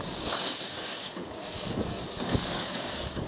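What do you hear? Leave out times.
English-built steam motor coach 'The Coffee Pot' (SMC1) chuffing as it moves off, its exhaust beats coming closer together as it gathers speed, with knocks of wheels over the rail joints.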